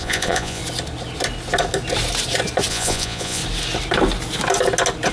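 Scattered metallic clicks and clinks of a socket wrench and hand working a 10 mm bolt on the golf cart engine's blower housing, loudest a little after four seconds in.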